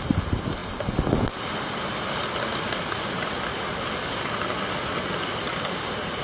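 A few faint low knocks, a single sharp click about a second in, then a steady, even hiss.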